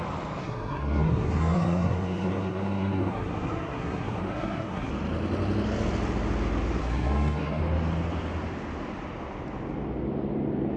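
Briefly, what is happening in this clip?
Diesel semi-trucks running on the highway.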